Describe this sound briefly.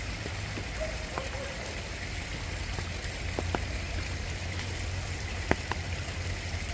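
Light rain falling on wet foliage, a steady hiss with scattered sharp drips ticking now and then over a low rumble.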